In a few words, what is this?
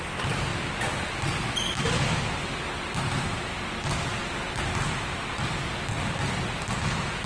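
basketball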